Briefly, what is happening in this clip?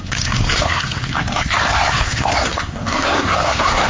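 Muddy water splashing and sloshing as hands work through it.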